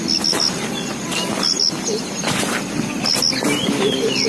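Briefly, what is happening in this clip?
Several wild birds calling in open countryside: short high chirping notes and falling whistles.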